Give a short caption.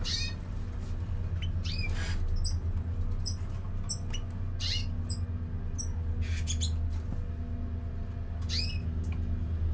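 Caged European greenfinches calling.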